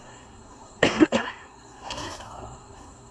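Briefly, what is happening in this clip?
Footsteps and brushing through grass and undergrowth on a narrow path, over a steady high-pitched whine.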